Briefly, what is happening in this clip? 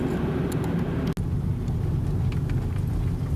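Car engine and tyre rumble heard from inside the cabin while driving along a dirt forest road, steady and low.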